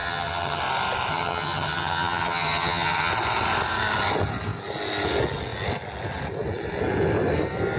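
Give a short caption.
Propeller-driven radio-controlled model airplane flying past.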